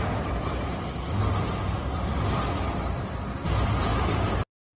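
Excavator's diesel engine running with a steady low rumble that swells slightly near the end, then the sound cuts off suddenly.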